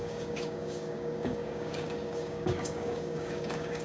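Wooden spoon stirring a thick white-sauce paste in a nonstick skillet: faint soft scrapes and small clicks, with one sharper knock about two-thirds in, over a steady low hum.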